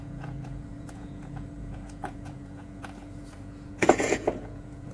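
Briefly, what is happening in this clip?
Small scattered clicks and light clatter of tools and parts being handled on a workbench, over a steady electrical hum.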